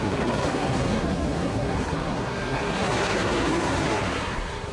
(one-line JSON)
{"title": "嵵裡沙灘, Magong City - At the beach", "date": "2014-10-23 13:29:00", "description": "At the beach, Windy, Sound of the waves\nZoom H6+Rode NT4", "latitude": "23.53", "longitude": "119.57", "altitude": "6", "timezone": "Asia/Taipei"}